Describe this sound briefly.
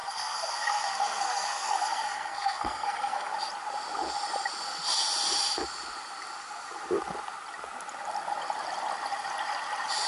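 Scuba diver breathing through a regulator underwater.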